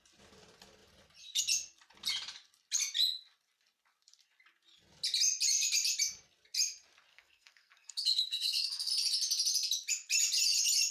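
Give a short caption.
A flock of budgerigars chattering and warbling in long, busy stretches.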